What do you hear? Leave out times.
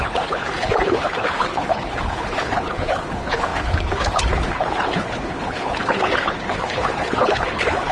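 Small waves lapping and splashing against granite shoreline rock, a continuous irregular patter of small splashes, with intermittent low rumbles of wind gusting on the microphone.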